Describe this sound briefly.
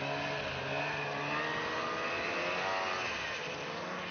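Snowmobile engines running and revving, their pitch rising and falling again and again as the sleds accelerate, slow and turn.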